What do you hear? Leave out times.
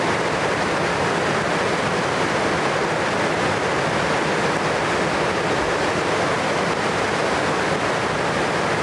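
A river in flood rushing through white-water rapids: a steady, unbroken noise of fast-moving floodwater.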